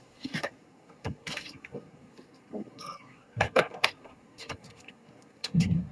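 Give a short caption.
Kittens scuffling and wrestling on a fleece blanket: a run of soft thumps and scrabbling scuffs.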